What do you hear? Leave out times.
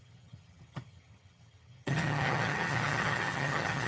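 A few light clicks and knocks.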